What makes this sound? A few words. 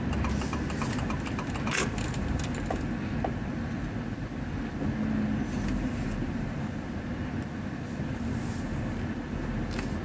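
vehicle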